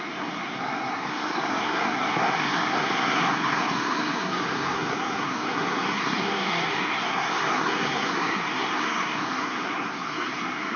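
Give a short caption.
Distant vehicle noise.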